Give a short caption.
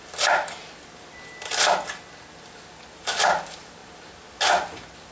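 Chef's knife slicing a tightly rolled bunch of cilantro on a wooden cutting board.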